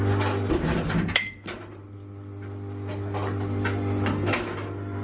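Metal baseball bat striking a hardball in a batting cage: one sharp, ringing crack about a second in, with several lighter clanks and knocks before and after it. A steady mechanical hum runs underneath.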